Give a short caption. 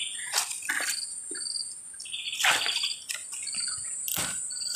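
Insects giving a steady high-pitched trill.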